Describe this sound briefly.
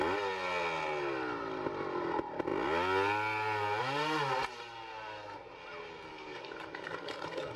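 Beta two-stroke trials motorcycle engine ticking over with repeated throttle blips.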